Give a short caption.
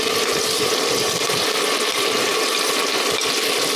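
Chopped onion frying in hot pork fat and butter in a cast-iron potjie pot: a steady sizzle with fine crackling, stirred with a metal spatula.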